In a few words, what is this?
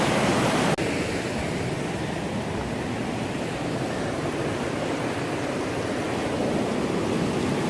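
rapids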